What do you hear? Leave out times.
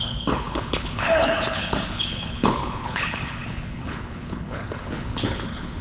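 Tennis balls struck by rackets and bouncing on an indoor hard court, a string of sharp pops that echo in the large hall.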